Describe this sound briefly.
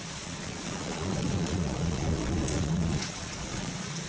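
A tadka of urad dal, cumin, mustard seeds and asafoetida sizzling faintly in hot oil, with a few light pops.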